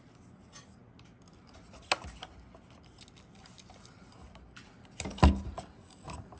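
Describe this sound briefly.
Adjustable wrench clicking and knocking on the metal of an AR-10 lower receiver as the shear-head bolt of a Mean Arms MA Lock magazine lock is tightened.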